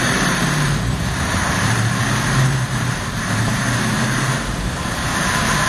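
CTM landing craft's diesel engines running steadily: a continuous low engine drone with a deep hum.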